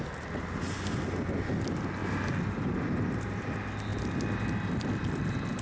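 Toyota rock crawler's engine revving hard, growing louder about half a second in, with its tyres churning loose dirt and gravel and scattered small clicks, as the buggy climbs a steep bank and tips onto its side.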